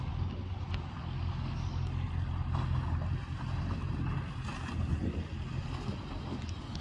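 Engine of an off-road 4x4 running steadily, a low even rumble with no revving.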